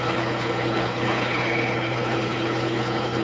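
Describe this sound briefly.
CNC milling machine running, with a steady machine whine of several held tones over a noisy background.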